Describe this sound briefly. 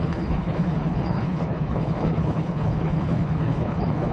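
Interior of a moving NJ Transit commuter train car riding at speed.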